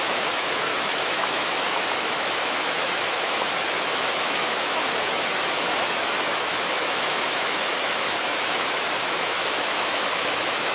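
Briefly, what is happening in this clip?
Steady rush of a small waterfall on a mountain stream, an even, unbroken hiss of falling water.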